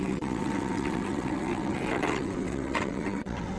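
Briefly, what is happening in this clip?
An engine idling steadily.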